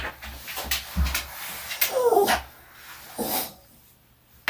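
A senior Maltese dog gives a short whimper that falls in pitch, about two seconds in, while being held for grooming, among soft handling noises. A sharp knock comes near the end.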